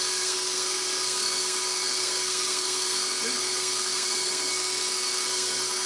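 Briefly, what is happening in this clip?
Air track's blower running: a steady rush of air with a constant whine of several fixed tones.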